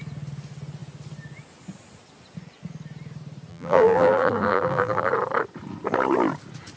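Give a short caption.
A mating pair of leopards snarling and growling.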